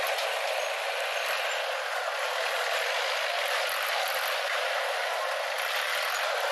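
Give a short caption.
JCB backhoe loader running as it works its front loader bucket through dirt: a steady engine and machinery noise with occasional short knocks. It sounds thin, with no bass at all.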